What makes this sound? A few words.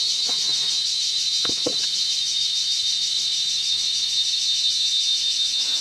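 insects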